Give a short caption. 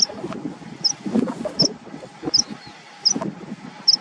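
A pipit calling.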